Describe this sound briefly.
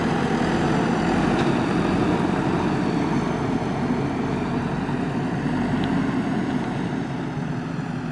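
Diesel engine of a JCB 3DX backhoe loader running as it works the loader bucket, its note and loudness shifting up and down with the load.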